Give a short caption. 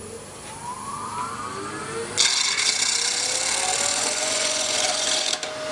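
Wood lathe (Delta 16/42) spinning up with a click and a rising hum.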